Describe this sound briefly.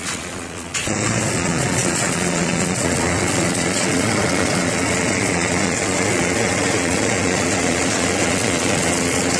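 Rakes and shovels scraping through wet concrete, a busy, irregular scraping.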